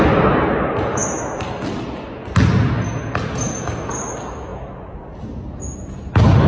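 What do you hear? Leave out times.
A soccer ball being kicked against the walls of a racquetball court.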